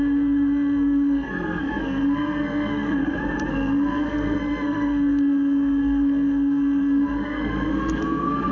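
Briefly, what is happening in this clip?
Combine harvester's threshing and separating machinery running, heard from inside the machine.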